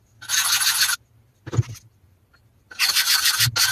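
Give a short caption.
An Apex-format sharpening stone's edge being rubbed with rocking strokes on a wet gabbro granite lapping plate in silicon carbide slurry, rounding off the stone's chamfers.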